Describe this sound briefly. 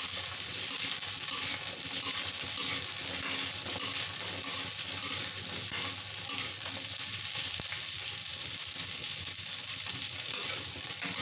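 Pieces of pointed gourd (parwal) frying in hot oil in a kadhai, sizzling while a spatula stirs them, with frequent scrapes and clicks against the pan.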